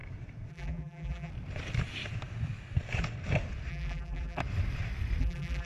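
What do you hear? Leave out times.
Wind rushing and buffeting over a skydiver's head-mounted camera microphone under an open parachute canopy.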